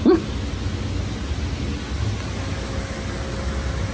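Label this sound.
dog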